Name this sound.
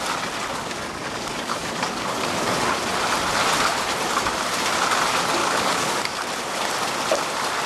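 rain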